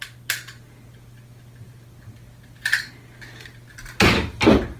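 Small plastic clicks from handling an HO scale model freight car while a missing wheelset is fitted. A few sharp ticks are followed by a louder clatter of knocks and rattles about four seconds in.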